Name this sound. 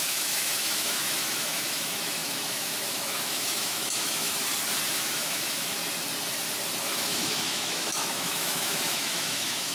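sizzling pan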